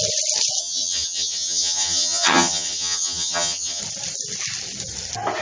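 Bread toast frying in butter in a pan, sizzling steadily, with one sharp knock about two seconds in. The sizzling drops away near the end.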